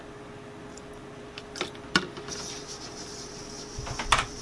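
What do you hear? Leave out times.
Scattered clicks and taps of a spoon against the jar and a stainless steel bowl, with small wet drops, as syrupy maraschino cherries are scooped out and dropped into confectioners' sugar.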